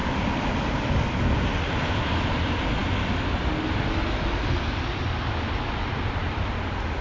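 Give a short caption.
Steady wind and road noise of a bicycle ride on wet streets, picked up by a handlebar-mounted camera's microphone, with car traffic passing.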